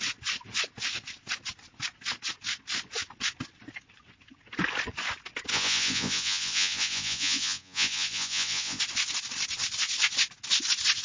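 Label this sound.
floor scraping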